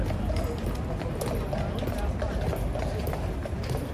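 Indistinct voices of people talking over a steady low rumble, with short clicks or knocks at irregular intervals.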